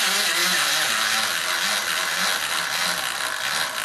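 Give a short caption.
HiKOKI pen-type cordless driver drill driving a 65 mm coarse-thread wood screw into timber.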